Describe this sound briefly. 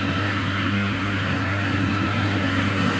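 Minneapolis-Moline G-1050 tractor's six-cylinder engine running steadily as it pulls a wheel hay rake.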